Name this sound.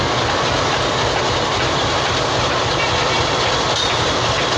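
train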